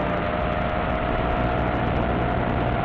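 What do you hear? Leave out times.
Chameleon FPV quadcopter's motors and propellers whining over rushing wind and prop noise, heard from on board.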